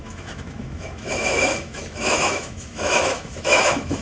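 Hands spreading buttered molasses-cookie crumbs across the bottom of a metal springform pan, heard as four short rubbing strokes about a second apart that start about a second in.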